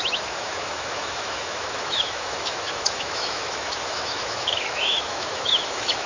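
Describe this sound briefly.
Small birds chirping and calling at intervals over a faint outdoor background hush.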